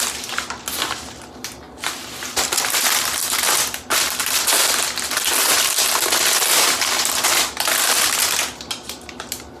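Plastic packaging crinkling and rustling as clothing is pulled out of a padded mailer and a clear plastic bag, in irregular bursts that are loudest about halfway through and die down near the end.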